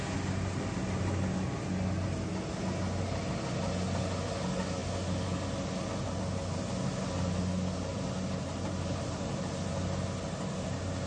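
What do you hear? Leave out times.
Kubota DC-70 combine harvester's diesel engine running steadily with a low, evenly pulsing hum.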